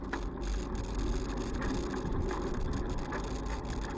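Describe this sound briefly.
Road traffic and car engines heard from a moving bicycle, mixed with a steady rumble of wind and road noise on the bike camera's microphone.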